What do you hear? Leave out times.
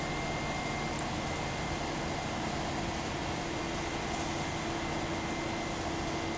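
Cabin noise inside a city bus cruising at steady speed: an even rumble of engine and road noise with a steady engine hum and a thin high whine.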